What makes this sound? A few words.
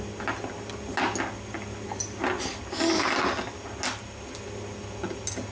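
plastic toys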